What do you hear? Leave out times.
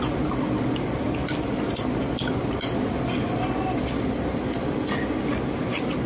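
Chopsticks clicking against a ceramic plate as food is picked up, with chewing between; a scattering of sharp taps.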